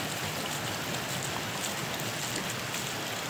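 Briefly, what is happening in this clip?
Steady hiss of water with faint pattering throughout.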